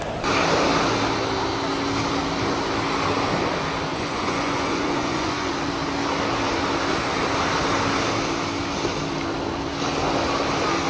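Wind on the microphone and sea surf, a steady rushing noise that jumps louder about half a second in. A faint steady hum runs under it until near the end.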